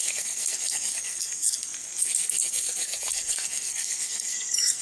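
Scattered light clicks and rustles over a steady high-pitched hiss.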